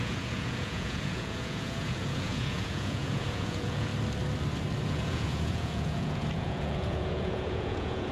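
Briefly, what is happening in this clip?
Kubota SVL95 compact track loader's diesel engine running under load, driving a Promac HSM60 drum mulcher that spins with a faint wavering whine.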